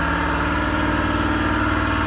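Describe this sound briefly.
NikMann TF-v63 automatic edgebander running, its motors giving a steady low hum under a steady high whine.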